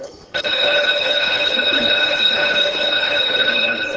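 Electric school bell ringing steadily for nearly four seconds. It starts suddenly about half a second in and fades just after the end.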